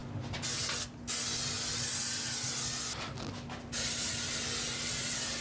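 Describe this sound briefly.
Aerosol can of vegetable cooking oil spray hissing in several short bursts.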